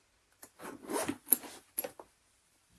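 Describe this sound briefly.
Belongings being handled on wire closet shelves: a handbag's zipper pulled, with rustling, rubbing and light knocks as things are picked up and set down, in short bursts with pauses between.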